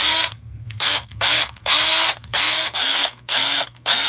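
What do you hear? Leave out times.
Cordless drill pulsed in about twenty short bursts, its motor whirring up and down each time, as a small bit drills out the rivet of a die-cast Hot Wheels Bone Shaker.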